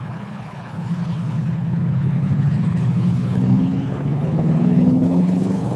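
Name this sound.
vehicle engine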